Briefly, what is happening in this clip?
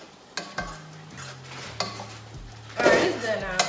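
Pasta being stirred in a pot on a gas stove: a metal utensil clinks and scrapes against the pot at irregular intervals.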